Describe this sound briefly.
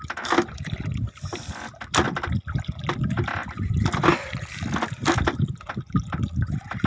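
Water sloshing and lapping against a small outrigger boat's hull, with irregular knocks and clicks.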